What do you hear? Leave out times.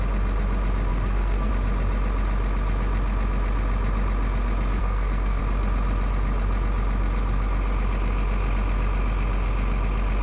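Mercedes-Benz OH1521 bus engine idling with a loud, fierce roar and a steady high whine over it, the intercooler sound the owner admires.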